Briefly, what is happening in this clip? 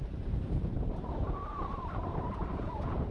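Wind buffeting the microphone of a hood-mounted action camera on a Chevrolet Silverado driving a dirt trail, over a dense low rumble of the truck running and its tyres on the track.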